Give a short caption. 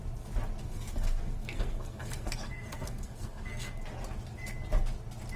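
Wet squishing and splashing as fine seaweed (maesaengi) is kneaded and rubbed by hand with coarse salt in a wet plastic colander in a sink, in short irregular bursts.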